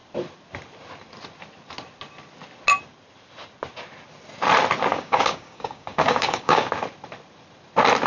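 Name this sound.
cling film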